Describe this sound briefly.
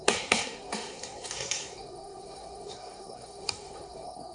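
Steel tape measure being handled: a few sharp clicks and clacks.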